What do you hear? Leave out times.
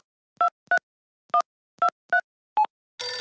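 Telephone keypad tones as a number is dialled: eight short two-note beeps at varying pitches.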